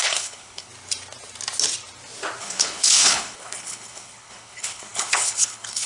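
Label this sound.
paper trimmer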